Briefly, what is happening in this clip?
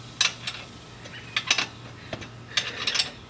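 Ratchet wrench clicking in short, irregular runs, with metal clinks, as the rear axle nuts of an adult trike are tightened to take up slack in the drive chain.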